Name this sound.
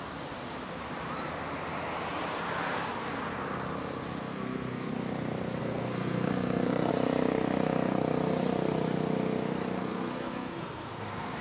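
car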